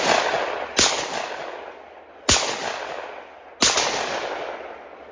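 Four shotgun shots, about one to one and a half seconds apart, each followed by a rolling echo that fades over a second or more.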